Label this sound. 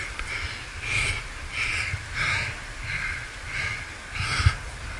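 breathing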